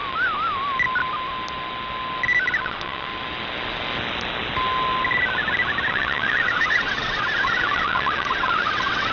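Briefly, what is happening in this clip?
Shortwave digital-mode data transmission heard through an AM receiver over steady hiss.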